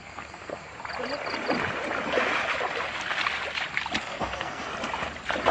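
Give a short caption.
Water splashing and sloshing as people wade and swim through a shallow muddy river.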